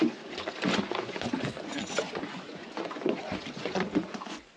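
Scuba gear being handled in an inflatable dinghy: irregular knocks, clunks and rustles as buoyancy jackets, regulators and fins are moved about.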